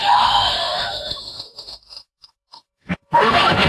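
Garbled, muffled voice over a video-call connection, fading out in the first two seconds. A short pause with one click follows, and a man's voice starts speaking clearly near the end.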